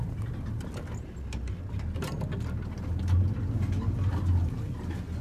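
Safari vehicle's engine idling, a low steady hum, with scattered clicks and crackles over it.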